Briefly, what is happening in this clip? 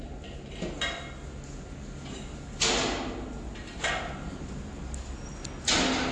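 Steel container lashing gear clanking: four sharp metal knocks with a brief ring as lashing rods and tube buckles are handled and tightened.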